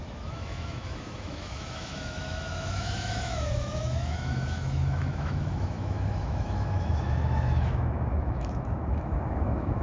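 FPV racing quadcopter's motors and propellers whining in flight, the pitch wavering up and down with the throttle and dipping about three and a half seconds in, over a low rumble that grows louder.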